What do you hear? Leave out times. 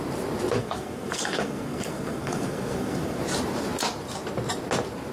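Irregular clicks, taps and knocks of hands handling a plastic RC transmitter, cables and plug connectors, over a steady background hiss.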